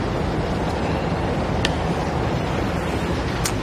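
Steady room noise with two faint, short clicks, one a little under two seconds in and one near the end, from hands working the bike rack's plastic cradles and rubber straps.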